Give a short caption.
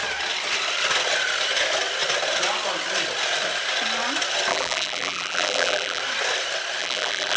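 Smart Steer Lightning McQueen toy car driving across a tile floor: its small electric drive motor whirs steadily and its plastic wheels and body rattle.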